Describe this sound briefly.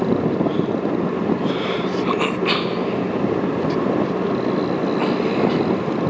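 A boat's engine runs steadily under continuous wind and water noise.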